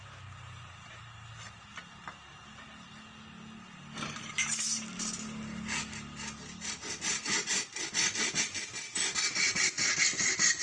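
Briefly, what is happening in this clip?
Hand saw cutting a wooden handle blank clamped in a bench vise.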